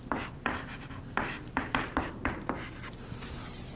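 Chalk tapping and clicking on a blackboard as an equation is written: about eight sharp, short strokes over the first three seconds, the last about three seconds in.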